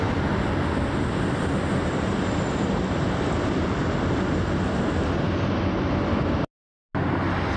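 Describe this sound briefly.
Steady road traffic on a wide city avenue: cars passing, with a constant engine hum underneath.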